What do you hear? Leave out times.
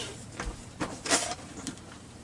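Irregular rustling, clicks and knocks of hands handling craft supplies, starting with a cloth towel rubbed over a cutting mat.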